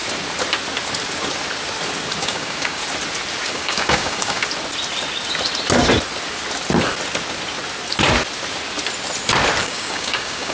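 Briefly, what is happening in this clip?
Wooden planks knocking and clattering as scrap boards are thrown onto a pile.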